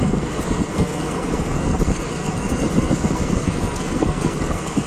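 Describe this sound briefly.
A motor vehicle running steadily as it keeps pace alongside the horse, with engine and road noise throughout.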